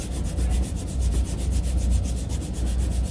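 Soft 6B graphite pencil shading on paper, held at an angle and rubbed in rapid, overlapping back-and-forth strokes under hard to medium pressure.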